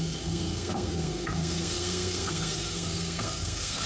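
Minced garlic sizzling in hot oil in a nonstick wok as it is sautéed and stirred with a wooden spatula. The sizzle is steady, with a couple of light knocks from the spatula or board about a second in.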